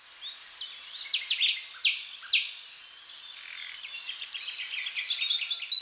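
Several birds chirping and singing together in a quick run of short calls and sweeps, fading in from silence at the start.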